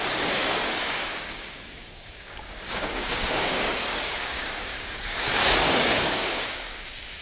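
Sea water washing and surging in swells, like waves on a shore, loudest about five and a half seconds in.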